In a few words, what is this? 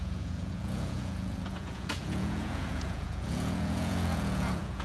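SUV engine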